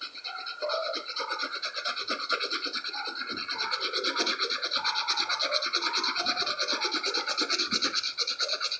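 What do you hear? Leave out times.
Pencil shading on graph paper.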